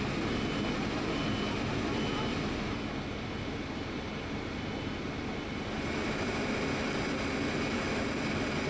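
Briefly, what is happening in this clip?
Heavy truck engines running steadily.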